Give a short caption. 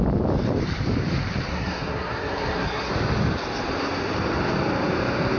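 Wind buffeting the microphone over surf.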